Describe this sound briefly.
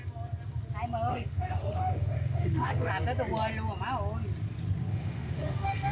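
Busy street traffic.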